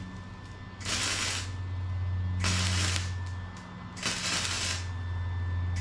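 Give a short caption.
Arc welder laying a run of short tack and stitch welds on steel tubing.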